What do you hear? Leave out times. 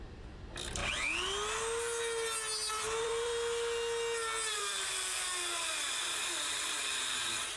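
Metal clinks and knocks of a wrench working on a rusted sway bar end-link nut.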